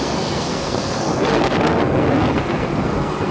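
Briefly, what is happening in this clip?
Small motorboat running steadily at speed, its engine a low hum under heavy wind buffeting on the microphone and water rushing past the hull.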